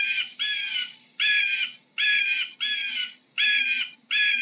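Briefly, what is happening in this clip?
Bald eagle calling.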